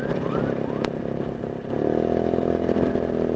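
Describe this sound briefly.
Maxi-scooter engine running at highway speed, picked up through a helmet intercom microphone.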